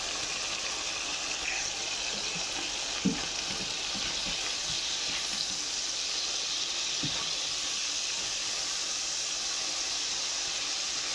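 Cubed beef frying in hot oil in a pan, a steady sizzling hiss. A spatula stirring the meat adds a few faint knocks, the clearest about three and a half and seven and a half seconds in.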